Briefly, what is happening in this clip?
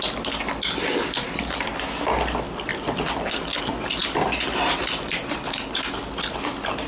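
People eating rice and egg curry with their hands: wet mixing and mouth sounds, with many short clicks and taps on the plates.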